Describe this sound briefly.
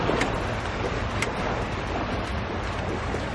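Wind buffeting the microphone over small surf washing onto a sandy beach: a steady rushing noise with a heavy low rumble.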